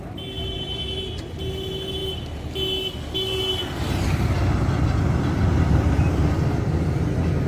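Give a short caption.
Street noise with motor vehicles passing and horns sounding.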